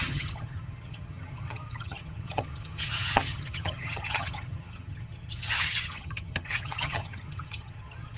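Water splashing and sloshing in a shallow plastic tub in about four bursts as an alligator gar thrashes, over a steady low hum.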